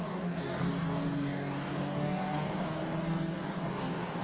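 Engines of several small hatchback banger racing cars running hard in a steady drone, one engine note slowly rising as it revs.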